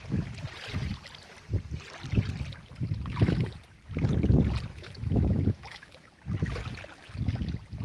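Wind buffeting the microphone in uneven gusts, a low rumble that swells and drops about once a second, over a faint steady hiss.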